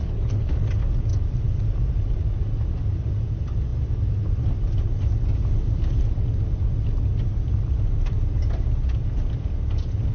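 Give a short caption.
Car driving along an unpaved dirt road: a steady low rumble of engine and tyres, with scattered small clicks.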